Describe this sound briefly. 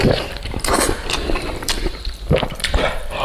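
Close-miked eating of rice noodles with chopsticks.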